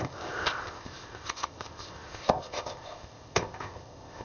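Scattered light clicks, taps and brief scrapes of hand work with a cordless drill and a small solar panel's mounting bracket against a metal coop's roof edge. The drill is not running.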